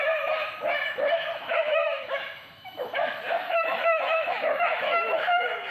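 Pig-hunting dogs yelping and baying, several voices overlapping almost without pause, with a short lull about two and a half seconds in.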